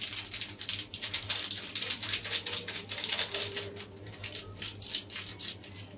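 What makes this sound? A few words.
plastic sachet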